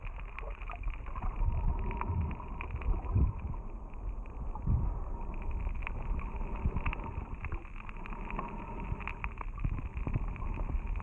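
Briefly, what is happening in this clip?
Underwater sound through an action camera's waterproof housing: a muffled low rumble and gurgle of water moving around the camera, with many faint scattered clicks.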